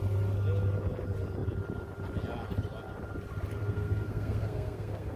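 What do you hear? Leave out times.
Outboard motor of a wooden canoe running steadily with a low drone.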